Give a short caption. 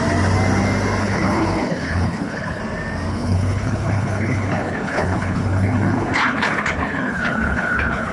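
Caterpillar wheel loader's diesel engine running hard and revving up and down as it lifts a large log off a logging truck.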